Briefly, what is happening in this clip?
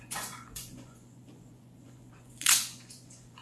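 Shells of boiled shrimp and crawfish cracked and peeled by hand. Sharp crackles come in small groups.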